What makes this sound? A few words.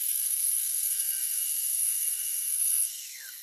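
angle grinder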